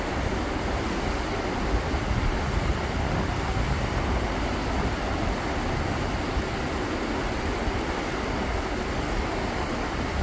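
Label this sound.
river rapids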